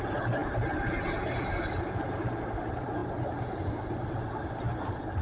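MD 530 turbine helicopter running on the ground with its main rotor turning, ready for take-off: a steady turbine whine over the rumble and wash of the spinning rotor.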